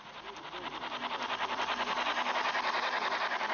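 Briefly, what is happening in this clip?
Model freight train's wagons rolling past on the track, their wheels clicking rapidly and evenly over the rail joints.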